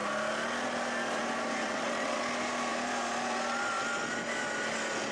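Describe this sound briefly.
Quad bike's V-twin engine, a CF Moto X8 820LE, heard from on board under way. The engine note rises and falls with the throttle.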